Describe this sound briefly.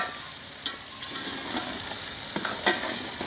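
Peas, tomato and spices sizzling as they fry in an aluminium pot, stirred with a long steel ladle that clinks and scrapes against the pot a handful of times.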